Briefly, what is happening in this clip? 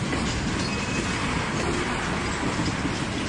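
Norfolk Southern freight train of tank cars rolling past: a steady noise of steel wheels on the rails.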